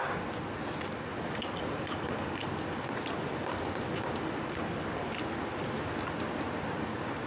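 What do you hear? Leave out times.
Eating rice and chicken curry by hand: fingers mixing and squishing the rice and gravy on a plate, with chewing and small clicks.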